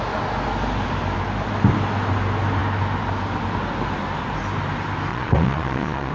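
Distant aerial firework shells bursting as dull booms, one about one and a half seconds in and a louder one about five seconds in, over steady city traffic noise and a low hum.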